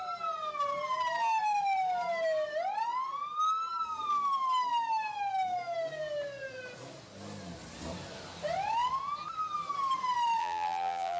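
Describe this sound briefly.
Emergency vehicle siren wailing.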